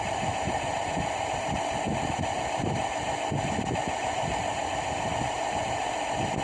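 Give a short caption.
Steady machinery hum with irregular low thumps and rumbles throughout.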